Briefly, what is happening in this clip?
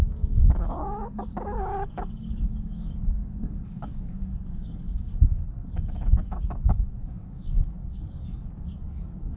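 Chickens clucking.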